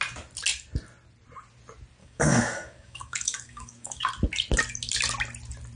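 Water splashing and dripping in a bowl as rockwool cubes are dunked by hand and lifted out to soak, in short irregular splashes with a few light knocks.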